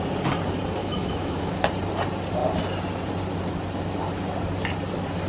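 A stainless steel pot of water boiling with paddle crabs in it, bubbling steadily over a low steady hum, with a few faint clicks.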